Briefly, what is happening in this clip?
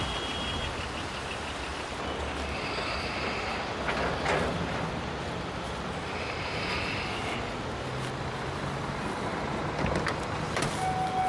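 Steady street traffic ambience.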